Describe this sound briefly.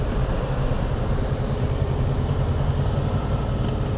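Motorcycle engine running steadily at road speed, with a constant rush of wind and road noise on the bike-mounted microphone.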